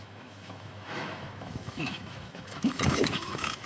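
Two heavyweight men shoving each other: after a quiet start, about three seconds in comes a burst of loud thuds and scuffling mixed with short grunts.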